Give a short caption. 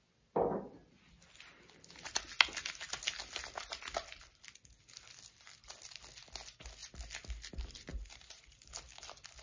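White spatula scraping and folding soft butter cookie batter around a glass bowl, with many irregular wet clicks and scrapes against the glass.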